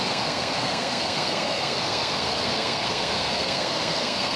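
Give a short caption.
Steady, loud rushing of a river in flood after heavy rain, its white water churning.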